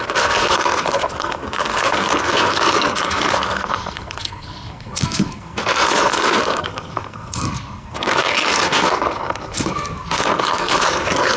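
A child's hand stirring through a plastic tub of live cockles in shallow water, the shells clattering and grinding against each other and the tub in four bursts of a second or more, with short pauses between.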